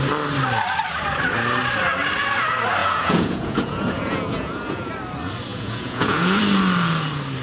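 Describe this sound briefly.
A Peugeot 306 rally car's engine revving and dropping off while its tyres squeal and skid.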